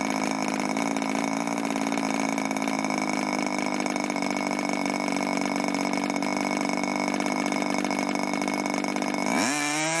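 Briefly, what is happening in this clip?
Webra Silverline .61 two-stroke glow engine running on a test stand with an 11x7 propeller.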